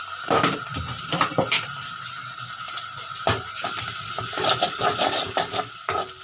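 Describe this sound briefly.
Metal spoon stirring frying spices in an iron kadai, clinking and scraping against the pan in several short clusters, over a faint steady sizzle of hot oil.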